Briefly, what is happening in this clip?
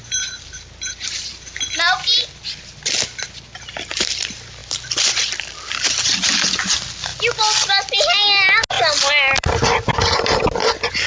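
Voices of a child and adults talking as they walk up through ferns and brush, with rustling, brushing footsteps, heard through a trail camera's microphone over its steady low hum.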